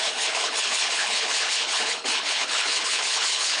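Sandpaper on a hand sanding block rubbing over cured Bondo body filler on a car's quarter panel, in quick, even back-and-forth strokes, with a brief pause about halfway through. This is the block-sanding that feathers the filler's edge out into the panel.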